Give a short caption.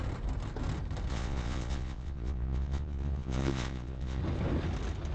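The engine of the machine pushing a 16 ft Sno-Power plow runs steadily while the blade scrapes along pavement and shoves a pile of snow, with frequent rattles and clatter from the plow.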